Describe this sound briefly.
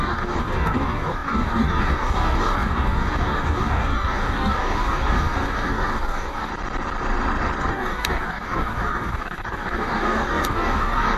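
Racing go-kart engines at full race pace heard from on board a kart in a close pack, the engine note rising and falling through the corners over a heavy low rumble.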